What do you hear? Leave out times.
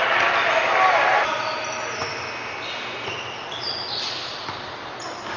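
Live game sound in a gym: a basketball bouncing on a hardwood court amid players' voices calling out, echoing in the large hall. The voices swell into louder shouts a few times.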